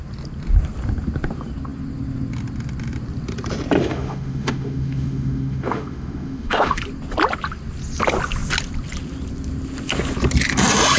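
Fishing kayak moving on the water: water washing and sloshing along the hull over a steady low hum, with scattered scrapes and knocks and a louder rush about ten and a half seconds in.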